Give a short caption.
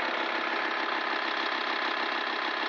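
Volkswagen 2.5 TDI inline five-cylinder diesel engine idling steadily from a cold start, with the oil filler cap off for a crankcase blowby check.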